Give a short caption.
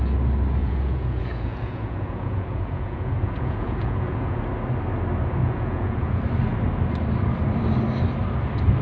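Road noise inside a moving car's cabin.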